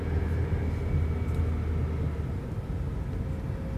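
Car engine and road noise inside a moving car's cabin: a steady low hum that eases a little about halfway through.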